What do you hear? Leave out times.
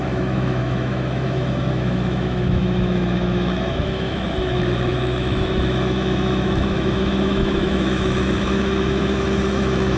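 Kubota M6040SU tractor's diesel engine running steadily under load as it pulls a rotary tiller through wet paddy mud.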